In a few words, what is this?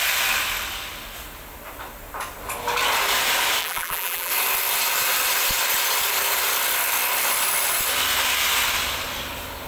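power drill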